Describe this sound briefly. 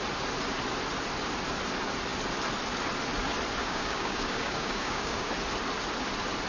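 Steady rainfall: an even, unbroken hiss of rain with faint scattered drop sounds, holding the same level throughout.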